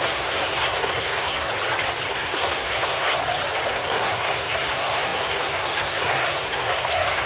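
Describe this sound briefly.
Steady flowing-water sound like a running stream, even and unbroken. It serves as the masking bed of a subliminal audio program.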